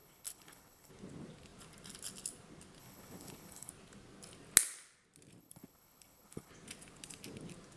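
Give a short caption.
Bahco side-cutting pliers snipping through the wire split rings of a fishing lure to take its hooks off.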